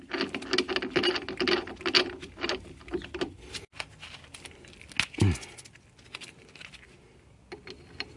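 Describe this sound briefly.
Metallic clicking and clinking of a ratchet wrench and a -6AN fitting being worked on an H22 thermostat housing held in a bench vise.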